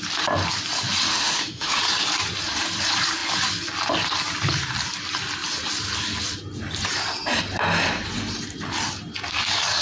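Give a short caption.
A bare hand creaming butter, brown sugar and oil in a wide glazed clay bowl, the fingers rubbing and scraping the gritty paste around the bowl's surface.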